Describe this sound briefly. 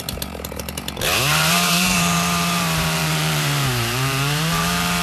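Holzfforma G660, a 92cc two-stroke Stihl 660 clone chainsaw, running at a low level.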